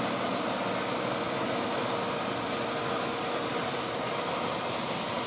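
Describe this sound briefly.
John Deere S690 combine harvester running in the field: its engine and threshing machinery make a steady, loud drone.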